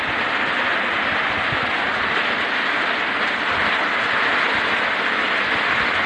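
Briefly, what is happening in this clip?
Typhoon wind and heavy rain: a loud, steady rushing roar that holds at an even level throughout.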